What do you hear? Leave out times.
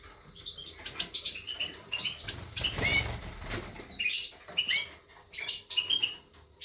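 Sixteen-day-old European goldfinch fledglings of the large major race giving many short, high chirping calls.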